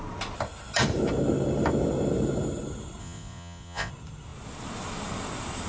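Portable cassette gas stove being lit: a couple of light clicks as the knob is turned, then a sharp igniter click about a second in and a rush of gas as the burner catches, fading after a couple of seconds. Another single click about four seconds in.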